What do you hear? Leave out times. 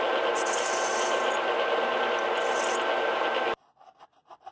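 Metal lathe running steadily with a motor whine as the cutting tool faces a ledge off a metal lens filter adapter ring.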